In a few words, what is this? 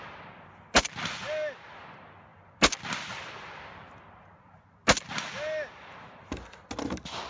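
rifle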